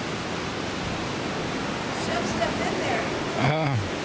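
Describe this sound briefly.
Ocean surf washing on the shore.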